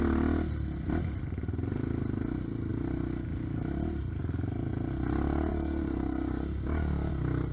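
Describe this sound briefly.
Honda XR 250 Tornado trail bike, enlarged to 300 cc, its single-cylinder four-stroke engine pulling at low revs up a rough trail, the revs rising and falling with the throttle. Clattering and knocks come from the bike over the rutted ground.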